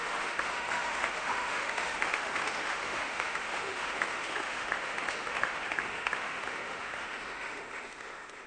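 Audience applauding a band's performance, a dense sound of many hands clapping that fades away over the last second or so.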